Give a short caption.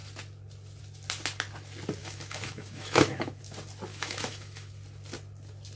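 Plastic bubble wrap crinkling and crackling in irregular bursts as it is handled and pulled off a boxed action camera.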